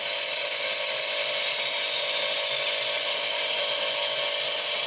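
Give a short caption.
Metal-cutting band saw blade running through steel angle iron under coolant, a steady high-pitched cutting sound with several held tones.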